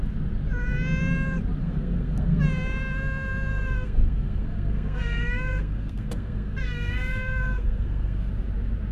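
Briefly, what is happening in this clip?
A tabby-and-white cat meowing over and over.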